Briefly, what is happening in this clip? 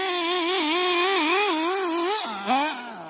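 Radio-controlled buggy's motor revving up and down as it is driven fast, its pitch rising and falling with the throttle.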